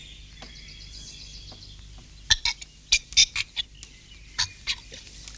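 Birds chirping: faint twittering at first, then a run of short, sharp chirps. A brief rough noise burst comes near the end.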